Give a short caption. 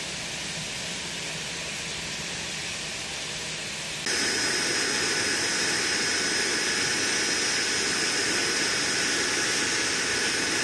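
Nimrod maritime patrol aircraft's Rolls-Royce Spey turbofan engine running on the ground: a steady jet rush with a high whine.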